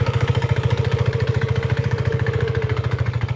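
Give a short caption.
5.5 hp single-cylinder diesel engine of a power weeder running steadily, with a rapid, even chugging of firing strokes.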